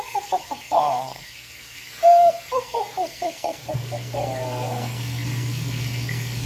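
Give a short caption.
A baby babbling in quick runs of short, high, mostly falling calls, several runs with short pauses between.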